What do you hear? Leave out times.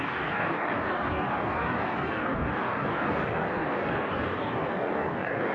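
Jet airliner's engines running at close range, a loud steady rush of noise with no separate impacts.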